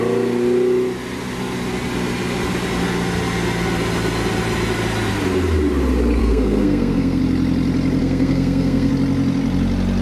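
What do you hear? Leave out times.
Toyota 4A-GE twin-cam four-cylinder on individual throttle bodies running on a chassis dyno. After a few brief revs the engine settles low.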